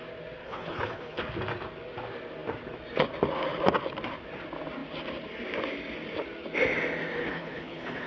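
Handling noise from a handheld camera being picked up and carried: faint rustling, two sharp clicks or knocks about halfway through, and a louder rustling hiss near the end.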